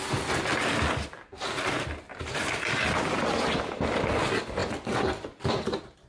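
Brown paper packing filler rustling and crackling as it is scooped by hand back into a cardboard Priority Mail box, then the cardboard box being handled and stood upright, with a few short knocks and scrapes near the end.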